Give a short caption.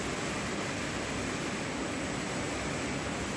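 Grain cleaning machine running: a steady rushing noise with a faint low hum underneath, unchanging throughout.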